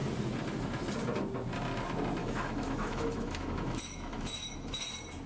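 Steady low machinery rumble and hum inside an elevator car aboard a ferry, with three short high-pitched beeps a little past halfway through.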